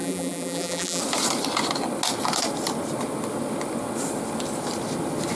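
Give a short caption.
Plastic clicks and taps from handling a Sony FDR-AX55 camcorder while a shotgun microphone is fitted to it.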